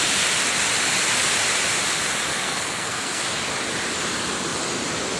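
A shallow, rocky river rushing over stones in small rapids: a steady, even sound of flowing water.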